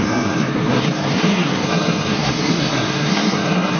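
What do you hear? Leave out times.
New Holland Kobelco E80B midi excavator's diesel engine running steadily under digging load with a hydraulic whine, broken by scattered clanks and knocks as the bucket digs into and drops soil.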